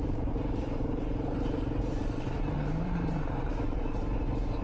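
Kawasaki KLR650's single-cylinder four-stroke engine running at steady revs under a heavy low rumble as the motorcycle rides over a rough, bumpy dirt road.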